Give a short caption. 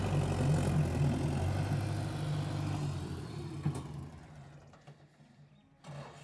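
Belarus tractor's diesel engine labouring under heavy load, pulling a loaded sugarcane trolley through sand.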